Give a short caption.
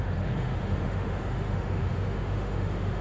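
Steady background hum and hiss of a room recording, with faint voices now and then.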